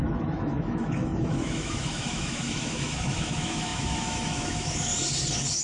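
Plasma arc from a double-BJT, twin-flyback high-voltage generator, hissing steadily from about one and a half seconds in. About five seconds in the hiss grows much louder and crackly as the arc plays onto the salmon burger in the steel pan.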